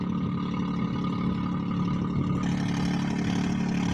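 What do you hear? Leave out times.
Tractor engine running without a silencer, its open exhaust loud and steady as it pulls a rotavator through a flooded paddy field.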